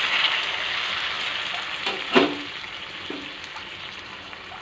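Water poured into a hot kadai of oil and fried tomato-spice masala, hissing and sizzling on high flame and slowly dying down as the pan cools. A brief knock about two seconds in.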